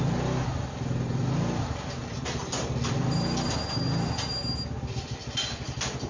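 Small motor scooter engine running at low speed, its pitch rising and falling as the scooter is eased along, with a few short knocks. A high steady squeal sounds for about a second and a half midway.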